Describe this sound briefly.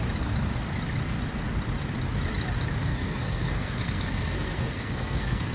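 Steady low rumble of road traffic, heavy vehicles such as buses among it, with a faint steady high whine over it.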